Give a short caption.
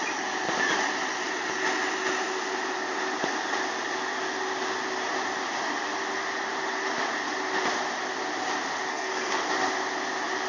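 Galotrax 300 tracked forestry mulcher running under load.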